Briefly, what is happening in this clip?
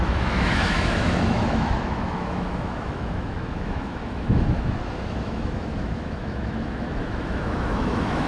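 Street traffic.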